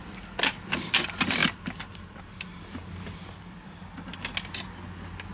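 Light clicks and rattles of plastic trim and a wiring harness being handled by hand inside a car's center console, as the loose connector for the all-terrain control module is pulled out, in two short flurries over a steady low hum.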